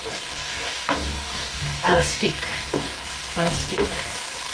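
Onions sizzling in hot oil in a cooking pot while being stirred with a spoon, which knocks and scrapes against the pot a few times over the steady hiss of frying.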